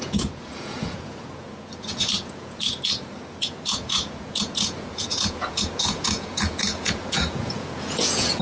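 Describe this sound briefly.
Deba knife cutting along a cutlassfish's dorsal fin on a wooden chopping board, the blade crunching through the small bones attached to the fin in an irregular run of short clicks.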